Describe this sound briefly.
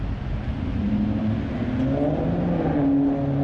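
Street traffic rumble.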